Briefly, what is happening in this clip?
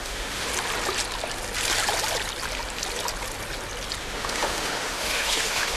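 Water splashing and trickling steadily.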